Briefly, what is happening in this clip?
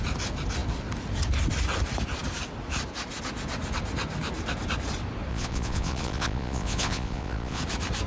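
A towel rubbing over the plastic recoil starter cover of a STIHL FS250 brush cutter, wiping off grass-juice grime, with light clicks and knocks as the cover is turned in the hand.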